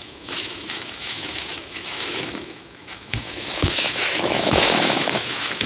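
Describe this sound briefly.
Rustling and snapping of forest undergrowth as people move and pick among moss, grass and twigs.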